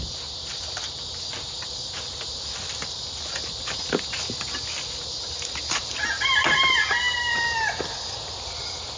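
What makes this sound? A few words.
rooster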